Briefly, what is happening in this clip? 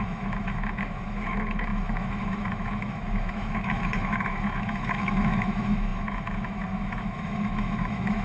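Wind rushing over a camera mounted on a hang glider in flight, a steady noise with a couple of sharp clicks in the later part.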